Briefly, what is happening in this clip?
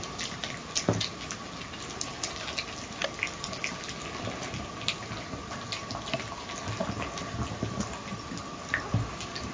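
Maltese dog gnawing a hard stick-shaped dog chew: irregular wet clicks and crunches of teeth on the chew, with a faint steady hum underneath.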